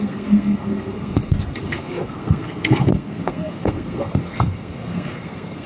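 Budgerigars in a wire cage making a scattering of small sharp clicks and taps, a handful over a couple of seconds in the middle, over a faint steady low hum.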